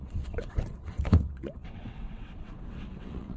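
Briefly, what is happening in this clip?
Kayak being launched and boarded: irregular knocks and bumps of the paddle and gear against the hull, with water gurgling around it.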